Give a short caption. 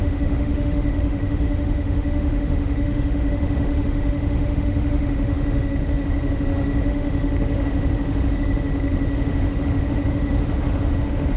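Twin electric motors and propellers of a MyTwinDream FPV model plane in flight, heard from the onboard camera: a steady hum over rumbling wind noise.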